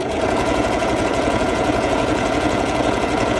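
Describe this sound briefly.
A few light clicks.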